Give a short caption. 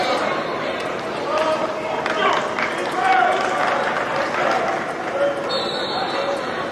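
Several men shouting and calling out over one another during a team drill, with scattered thuds of feet on turf.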